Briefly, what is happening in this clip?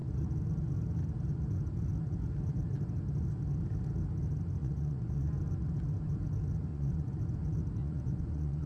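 Steady low rumble inside the cabin of a Boeing 747-8 Intercontinental airliner: engine and airflow noise, even throughout, with no rise or fall.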